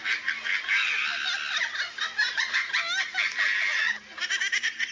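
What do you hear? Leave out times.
People laughing, with several laughs overlapping.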